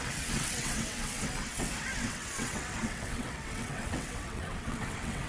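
Steam hissing from a Hunslet Austerity 0-6-0 saddle-tank locomotive as it pulls a train away, the hiss fading as the carriages roll past, over the rumble and irregular knocks of wheels on the rails.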